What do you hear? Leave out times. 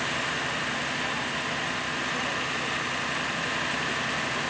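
Fire truck engine running steadily, a constant drone with a steady whine over it.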